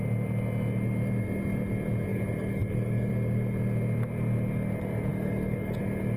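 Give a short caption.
Seven Marine 557 outboard, a supercharged GM LSA V8, running steadily at high speed while pushing a 29-foot boat.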